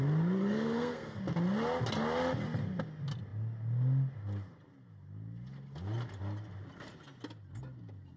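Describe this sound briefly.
Jeep rock crawler's engine revving in repeated blips under load as it climbs the obstacles, the pitch rising and falling with each rev.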